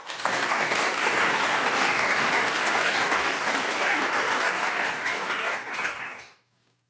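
Audience applauding, a dense round of clapping that dies away near the end.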